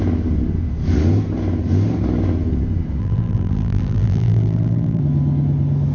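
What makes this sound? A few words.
truck engine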